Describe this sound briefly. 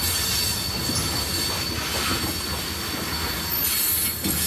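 Freight train of open-top hopper cars rolling past, steel wheels on rail with a thin, steady high-pitched wheel squeal over the rumble.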